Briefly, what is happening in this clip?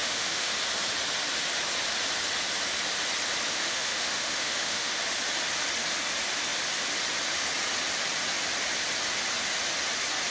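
Steady rushing of Tom Branch Falls, a tall cascade spilling over rock ledges into Deep Creek.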